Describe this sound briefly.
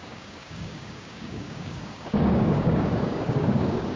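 Steady rain falling.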